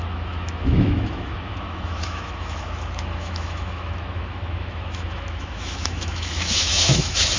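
Light clicking and shuffling of a stack of paper trading cards handled in gloved hands, over a steady low rumble, with a short low sound about half a second in. Near the end a thin plastic bag starts to rustle.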